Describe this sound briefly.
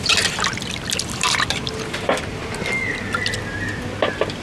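Water sloshing, splashing and dripping in a steel bowl as pieces of raw fish are washed by hand, with many short scattered splashes and drips.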